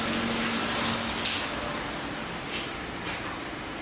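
TIG welding arc burning on a steel pipe joint as filler rod is fed in: a steady hiss with a low hum that fades about a third of the way in, and a few short clicks near the middle and end.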